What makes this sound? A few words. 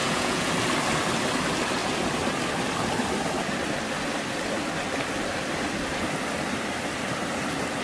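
stream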